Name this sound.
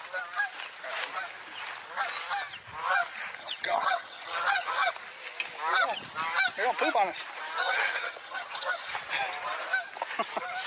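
goose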